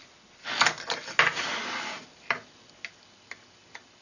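Small metal clicks and clinks of a tiny torque wrench and socket being worked on the cylinder-head nuts of a model steam engine. A brief scraping shuffle comes about a second in, as the engine on its wooden base is turned on the bench, followed by a few light single ticks.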